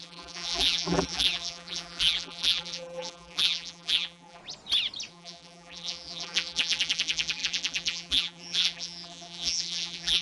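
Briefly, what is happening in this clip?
Bar-winged prinias (ciblek) calling noisily: dense, fast, high chirps and rattling trills that overlap without pause, the busy prinia chatter used as a lure call to draw in wild birds.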